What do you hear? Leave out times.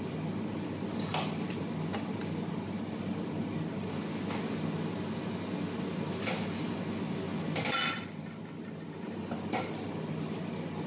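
Metal cooking utensils clinking and knocking against steel pots and pans.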